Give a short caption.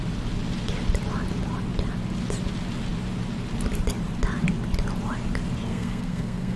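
A woman whispering, with scattered light clicks and crackles throughout, over a steady low hum.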